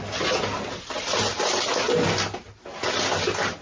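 Kraft-paper tea pouch being handled and rustled, in two spells of crinkling, the second shorter.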